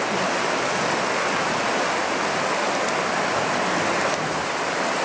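A fast, shallow river rushing over rocks and small rapids: a steady, even rush of water.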